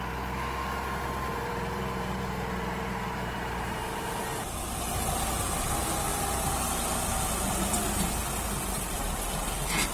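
Vehicle engines running steadily, with an abrupt change about halfway in. The second is a Massey Ferguson 260 tractor's diesel engine working under load as it pulls a heavily loaded trolley.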